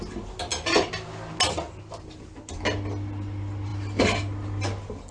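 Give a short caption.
Tyre-changer machine demounting a tyre from an alloy rim.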